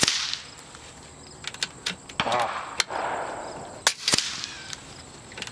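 Two shots from a .25 calibre Kalibrgun Cricket PCP air rifle, about four seconds apart. Each is a sharp crack followed a quarter of a second later by a second sharp knock as the slug strikes the target downrange.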